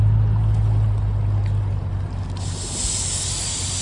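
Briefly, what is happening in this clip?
Gas hissing from the burner of a small screw-on canister camping stove as its valve is opened.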